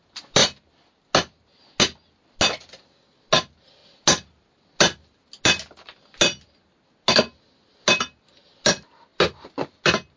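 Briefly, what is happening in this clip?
Rock being struck hard over and over.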